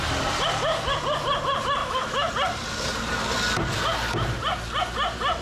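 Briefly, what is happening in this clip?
Heavy cleaver chopping into a large catla fish: four sharp strikes.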